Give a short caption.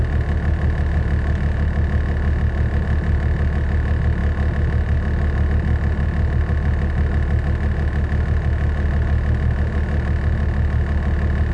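A 1995 Cummins 12-valve 5.9 L inline-six turbodiesel running steadily, heard from inside the cab, with a deep even rumble and a thin, steady high whine over it.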